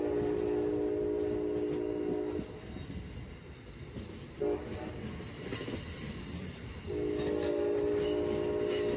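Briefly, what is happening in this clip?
Amtrak train's multi-chime air horn sounding a chord.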